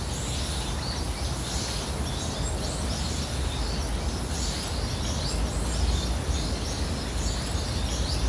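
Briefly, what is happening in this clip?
Small forest waterfall rushing steadily over rocks, with small birds chirping in short, scattered calls throughout.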